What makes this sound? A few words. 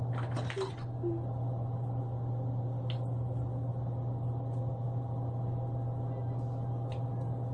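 hum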